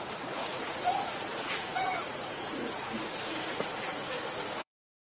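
Steady high-pitched drone of forest insects, with a few faint, short hoot-like calls about a half and one and a half seconds in. The sound cuts out completely for about half a second near the end.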